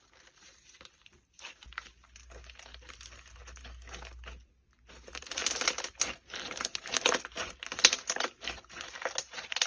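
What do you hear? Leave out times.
Clear slime being squished and kneaded into a bowl of small foam beads.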